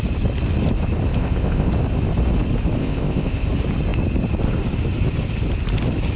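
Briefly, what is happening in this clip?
Riding noise from a mountain bike descending a dirt trail: wind buffeting the camera microphone mixed with the rumble and rattle of the bike rolling over rough ground.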